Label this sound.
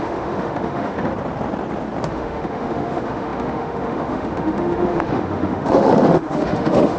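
ambient noise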